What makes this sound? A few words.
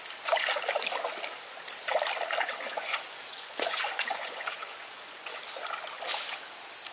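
fishing net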